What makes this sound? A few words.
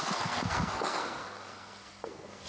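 applause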